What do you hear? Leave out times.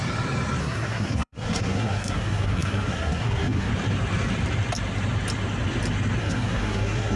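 Steady low rumble of a car driving slowly, heard from inside the cabin: engine and road noise, with a few light clicks and two short hisses.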